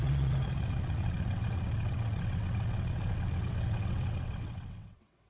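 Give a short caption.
Cavalon gyroplane's engine idling on the ground.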